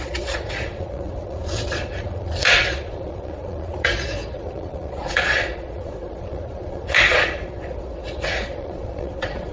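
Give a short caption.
Kitchen knife slicing strawberries on a wooden cutting board: irregular knocks of the blade on the board, about half a dozen louder ones with softer cuts between.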